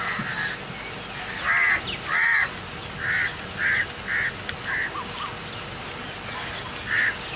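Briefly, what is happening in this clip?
A crow cawing repeatedly in short, separate calls.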